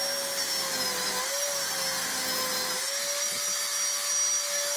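Electric belt file running with a steady whine as it sands the ends of wooden table legs level, the pitch dipping briefly about one and a half seconds in and again around three seconds.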